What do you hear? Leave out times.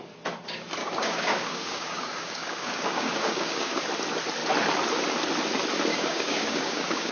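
Restaurant kitchen cooking sounds.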